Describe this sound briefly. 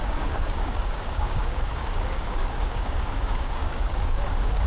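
Wind buffeting the microphone: a steady rushing noise with a heavy low rumble.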